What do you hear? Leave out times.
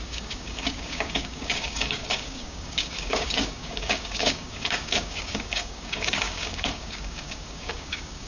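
Gray squirrel gnawing and tearing at a cardboard box.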